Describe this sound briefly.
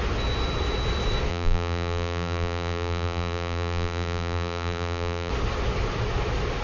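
Steady low rumbling noise.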